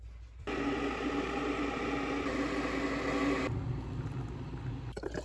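A machine running with a steady whir, dropping to a lower, quieter hum about three and a half seconds in.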